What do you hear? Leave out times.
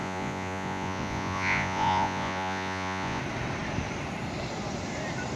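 Ocean surf breaking and washing up the beach in a steady rush.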